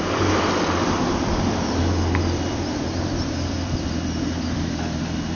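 Steady low engine hum under a haze of outdoor background noise.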